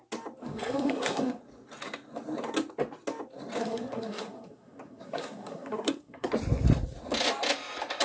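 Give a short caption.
Electric sewing machine stitching a seam in bursts.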